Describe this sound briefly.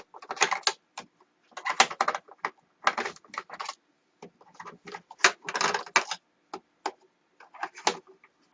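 A hand screwdriver turning screws out of the plastic base of a UPS case: irregular bursts of clicking and scraping.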